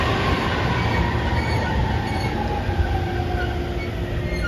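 E231 series 1000 electric commuter train braking into a station: the motor and inverter whine falls slowly in pitch as the train slows, over the rumble of the wheels. A steady lower hum sets in near the end, with brief high squeaks from the wheels or brakes.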